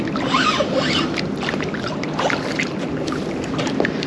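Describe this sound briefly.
Water sloshing below a fishing pier, with scattered small clicks and knocks.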